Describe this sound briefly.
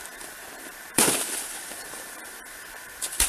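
Aerial firework shells bursting in the sky, each a sharp bang that trails off in an echo.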